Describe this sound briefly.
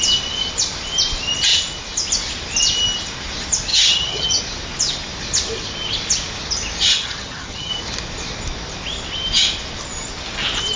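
Forest bird chorus.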